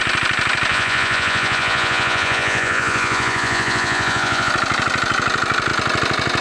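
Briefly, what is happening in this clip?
Old Chinese-made single-cylinder diesel engine driving a water pump, running steadily with a fast, even firing beat. Water gushes from the pump's outlet pipe.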